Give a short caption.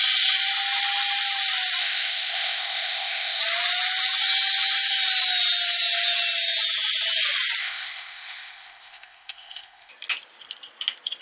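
Angle grinder cutting a slot into PVC pipe.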